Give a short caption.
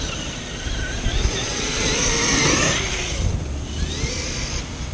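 Traxxas X-Maxx electric RC monster truck's brushless motor whining, rising and falling in pitch as it is throttled up and down.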